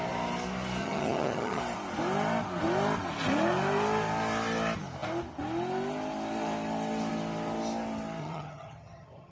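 Drift car engine revving hard through a slide, its pitch dropping and climbing back again several times as the throttle is worked. A hiss of tyre squeal runs underneath. It is loudest in the middle and fades away near the end.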